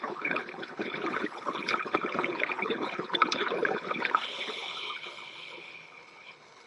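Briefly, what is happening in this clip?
Scuba diver breathing through a regulator underwater.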